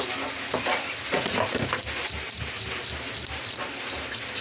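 Small knife scraping the scales off a minstrel sweetlips fish: quick, repeated rasping strokes of the blade against the scales, with flakes skittering onto the board.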